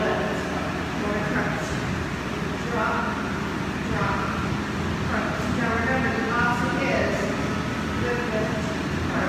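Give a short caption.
A person's voice, indistinct, with pauses, over a steady low hum.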